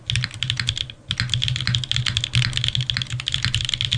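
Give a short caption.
Steady, fast typing on a WilbaTech Salvation leaf-spring-mounted 60% custom mechanical keyboard with lubed and filmed BCP linear switches and GMK keycaps, its keys clacking in quick runs. A few short pauses break up the runs in the first part.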